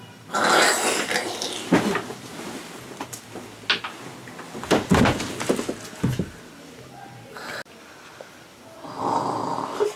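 A sleeping person's snore-like breathing, mixed with bedding rustling and several sharp knocks. The loudest knocks come in a cluster about five seconds in, and a breathy snore-like sound comes near the end.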